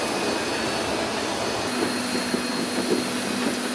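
Steady turbine noise from a jet airliner parked at the boarding stairs, with a low steady hum joining about halfway through.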